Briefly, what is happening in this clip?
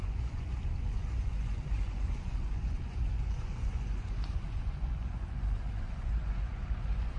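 Steady deep rumble from a harbour tug and a large container ship passing close, mixed with water noise from the tug's wake and wind on the microphone.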